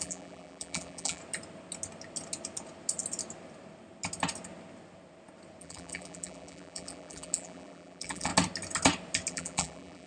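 Computer keyboard typing in short bursts of keystrokes with brief pauses, as login details are entered to sign back in to a website.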